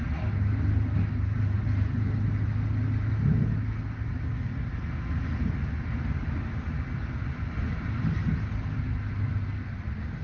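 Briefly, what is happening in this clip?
Mercedes-Benz OM936 six-cylinder diesel of a city bus with a Voith automatic gearbox, heard from inside the cabin, pulling uphill.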